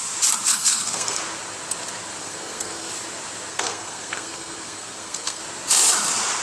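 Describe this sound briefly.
Ratchet, socket and extension clinking against metal bolts and brackets in an engine bay: scattered sharp metallic clicks.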